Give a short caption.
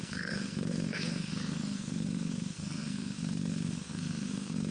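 Domestic cat purring softly and continuously, swelling and fading in a steady rhythm.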